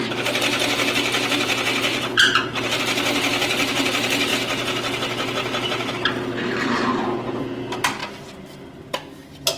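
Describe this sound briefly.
Drill press motor starts and runs steadily while a Forstner bit bores a hardware hole in a wooden door rail.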